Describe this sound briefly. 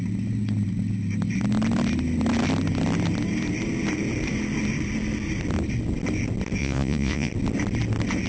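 Off-road race car engine heard from inside the car, its revs rising and falling as it is driven hard over rough desert ground, with scattered knocks and rattles from the chassis.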